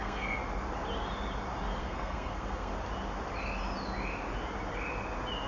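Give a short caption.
Birds calling: short high chirps and warbles from a songbird, with a few faint low hooting or cooing calls, over a steady background hiss and low hum.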